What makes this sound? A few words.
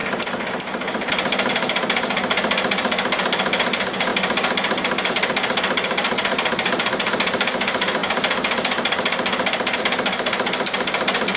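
spring coiler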